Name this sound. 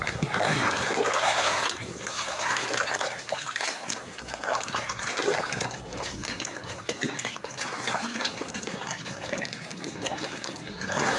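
water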